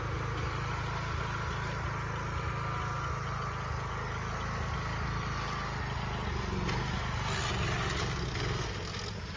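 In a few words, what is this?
riding mower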